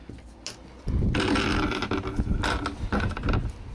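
Wooden shed door being pushed open. It scrapes and rattles for about two and a half seconds, starting about a second in, with a few knocks at the end.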